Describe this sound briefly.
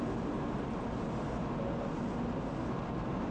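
Steady hum and hiss on a station platform beside a stopped shinkansen train, with a faint steady tone running through it.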